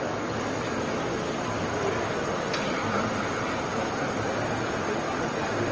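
Steady hum and hiss of a large hall or tented venue, with faint distant voices and a single click about halfway through.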